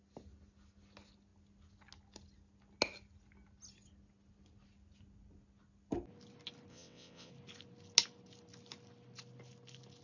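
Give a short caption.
A spoon knocking and clinking against a glass mixing bowl as cooked rice is stirred into a pepper and tuna sauce: scattered sharp clicks, a few of them loud, over a faint steady hum.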